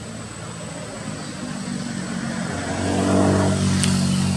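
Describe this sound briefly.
Motor vehicles passing by.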